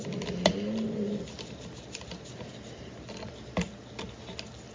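Screwdriver and metal rifle parts clicking and tapping as the barrel band screw of a Henry lever-action .22 is tightened, with two sharper clicks, about half a second in and near four seconds in. A low, wavering hum-like tone runs over the first second and a half and comes again briefly at the very end.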